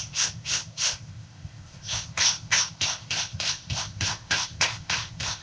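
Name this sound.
knife sharpener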